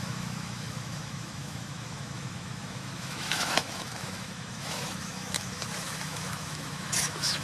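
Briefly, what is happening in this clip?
A steady low engine hum, like a vehicle idling, runs throughout. Over it come a few sharp crackles of dry leaf litter.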